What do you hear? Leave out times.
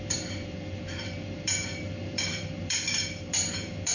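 A steady low hum.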